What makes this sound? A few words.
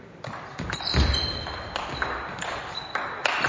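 table tennis ball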